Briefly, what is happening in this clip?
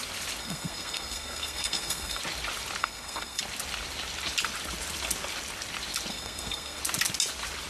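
Eating sounds: wooden chopsticks clicking now and then against a coconut-shell bowl.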